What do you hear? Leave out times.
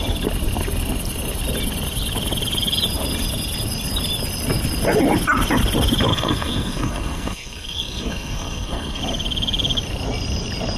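Night insects, crickets, chirping in a steady repeating rhythm, with a few rustles and knocks from wild boar and piglets foraging on leaf litter.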